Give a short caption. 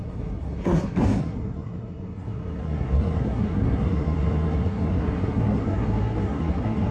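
Train wheels passing over rail joints.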